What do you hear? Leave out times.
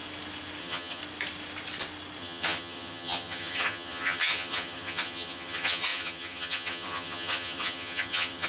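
Pre-cut cardstock pieces being pushed out of a die-cut sheet and bent along their pre-folded creases.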